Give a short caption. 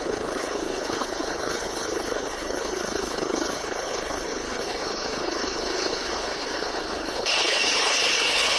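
Ambulance helicopter running on a snowfield: steady rotor and turbine noise.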